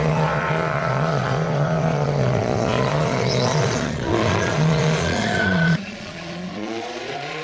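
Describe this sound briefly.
Supercar engines revved hard at full throttle in a run of short clips cut together.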